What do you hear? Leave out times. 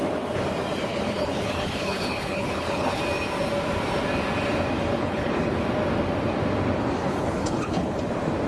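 Freight train rolling past with a steady rumble and clatter of wheels on rail.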